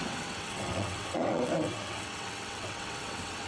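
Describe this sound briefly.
Bosch bench drill press running steadily as a twist bit is fed down into a metal plate.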